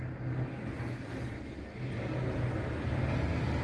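A steady low hum, a little louder in the second half.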